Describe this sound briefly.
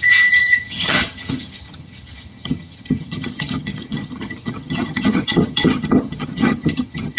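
Microwave oven humming.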